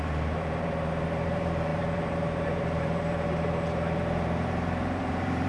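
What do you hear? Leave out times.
Light aircraft's piston engine and propeller droning steadily.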